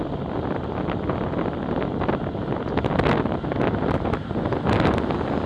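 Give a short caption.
Wind buffeting the microphone of a Cycliq bike camera while riding, a steady rushing noise with scattered small clicks and rattles.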